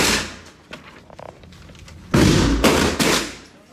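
Gunshots echoing in an indoor shooting range: one shot right at the start, then three loud shots in quick succession a little over two seconds in, each trailing off in the room's reverberation.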